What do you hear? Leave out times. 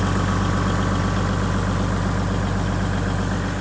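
A Hino Liesse II's 1HD-FTE 4.2-litre straight-six turbodiesel idling steadily, heard close beside the exhaust and muffler under the bus.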